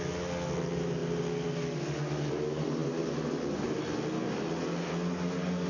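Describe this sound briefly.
A pack of speedway motorcycles racing round the track, their 500cc single-cylinder methanol engines running loud with the pitch rising and falling through the bends.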